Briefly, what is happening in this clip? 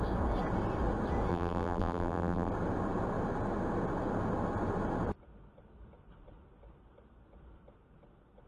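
Dashcam recording from inside a moving car.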